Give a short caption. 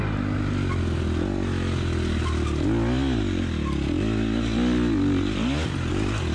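Dirt bike engine being ridden hard, its pitch rising and falling continuously as the throttle is opened and closed through the turns.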